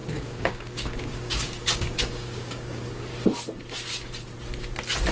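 Scattered light knocks and rustles of someone fetching sheets of paper, over a steady low hum.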